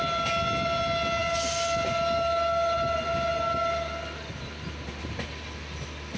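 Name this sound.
train horn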